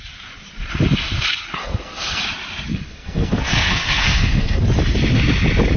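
Wind buffeting the camera microphone during a ski descent, with the hiss and scrape of skis on snow. It is quieter at first and grows louder from about three seconds in as the skier gathers speed.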